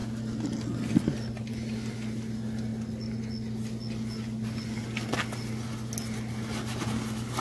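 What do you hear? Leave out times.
Deployed car side-airbag fabric being handled and rustled, with scattered small clicks.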